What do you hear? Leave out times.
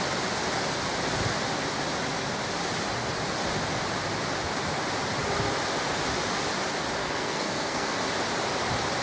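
Steady, even hiss of rain and wind on the microphone.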